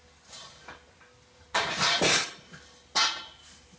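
Metal conduit knocking and clattering as it is lifted and handled: a quick cluster of knocks about two seconds in, then one more about a second later.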